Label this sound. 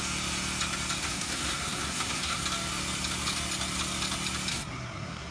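angle grinder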